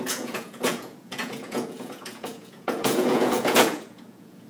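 The metal mechanism of a 1948 Mills War Eagle slot machine being slid back into its cabinet: a few knocks and clatters, then a scraping slide about three seconds in that lasts about a second.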